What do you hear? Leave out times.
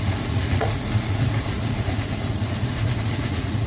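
Chapati frying on a hot oiled pan, a steady sizzle over a constant low hum.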